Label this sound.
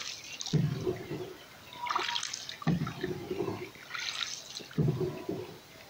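paddle splash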